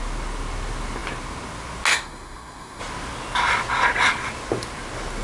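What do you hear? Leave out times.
A few sharp clicks over quiet room tone with a faint steady hum.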